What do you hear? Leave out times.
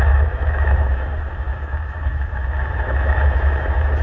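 A boat engine running steadily, a low rumble with a continuous mid-pitched drone over it.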